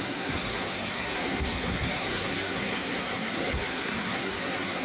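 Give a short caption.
A steady mechanical hum over an even hiss.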